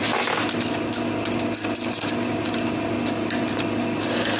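Light metallic clicks and a brief scrape as a quad-flute thread tap is handled and set into a drilled head-bolt hole in the engine block, a few scattered ticks in all, over a faint steady hum.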